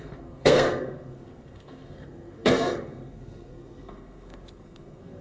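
A person coughing twice, about two seconds apart, with a few faint clicks near the end.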